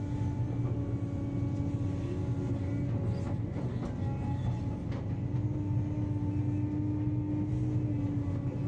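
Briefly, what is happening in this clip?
Sumitomo 490 excavator's diesel engine and hydraulics working under load, heard from the cab. There is a steady low rumble.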